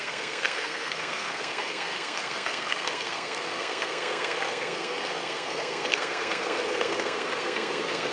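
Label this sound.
ambient noise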